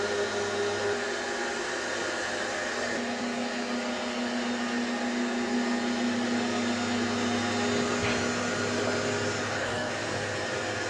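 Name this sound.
electric fan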